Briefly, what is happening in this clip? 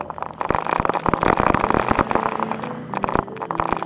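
A JJRC Q76 1:16 4WD RC climbing car driving over dirt and broken brick, heard from a camera mounted on the car: its electric motor and gears run, over constant rattling and clicking as the tyres and plastic body bounce over the rubble.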